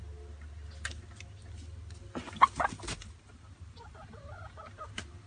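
Hens clucking in a nest box as one lays an egg, with a short loud burst about halfway through and soft wavering clucks after it.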